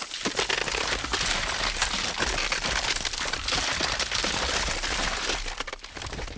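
A tidewater glacier calving: a wall of ice breaks away and crashes into the sea, a loud cracking dense with sharp cracks and crashes over a deep rumble and the churning splash of the falling ice.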